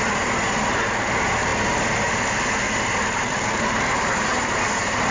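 Air ambulance helicopter running on the ground, its turbine and rotor making a steady noise with a constant high-pitched whine.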